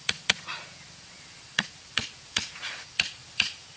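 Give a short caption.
Hammer striking the top of a thin wooden stake, driving it into dirt.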